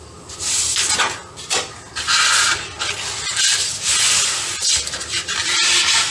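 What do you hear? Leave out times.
Paper and card being handled on a cutting mat: several rustling swishes as sheets are slid and rubbed flat by hand, with a few sharp crinkles.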